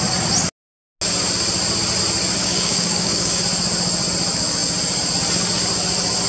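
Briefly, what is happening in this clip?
Steady forest insect chorus, a continuous high buzzing hiss, over a steady low hum.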